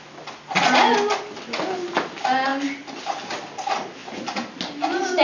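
Children's voices speaking and calling out indistinctly in a room, with a light knock or two.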